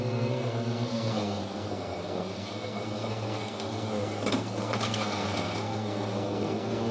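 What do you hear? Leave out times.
EGO 52-inch battery-powered zero-turn riding mower cutting grass: its electric motors give a steady whine whose pitch dips and recovers a few times as the load changes.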